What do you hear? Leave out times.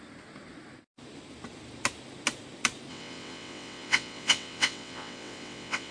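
Sharp knocks of a tool striking a bamboo chicken-coop frame.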